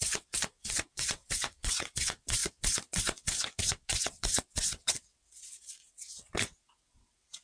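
A deck of tarot cards shuffled by hand, a steady run of card slaps at about four a second that stops about five seconds in. One sharp tap follows about six and a half seconds in.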